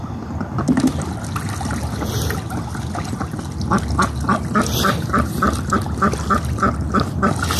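Domestic duck quacking in a fast, even run of about four quacks a second, starting about three and a half seconds in, after a short louder sound about half a second in.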